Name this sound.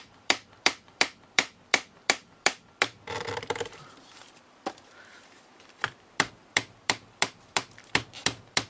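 hammer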